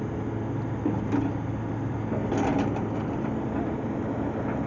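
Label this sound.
drilling rig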